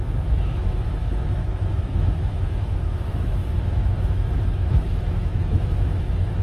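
Steady low rumble of a car driving on a snowy road, engine and tyre noise heard from inside the cabin.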